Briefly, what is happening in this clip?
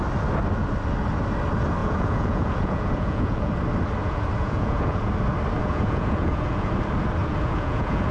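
Steady wind rush and road noise on an action camera's microphone while riding an electric bike, with a faint thin whine running underneath.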